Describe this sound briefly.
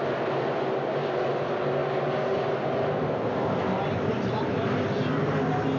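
A field of dirt-track modified race cars running at racing speed around the oval, their V8 engines blending into one loud, steady drone.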